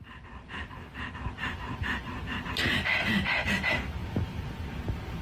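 German Shepherd panting quickly in a steady rhythm of about four or five breaths a second, loudest around two and a half seconds in. The panting stops about three and a half seconds in.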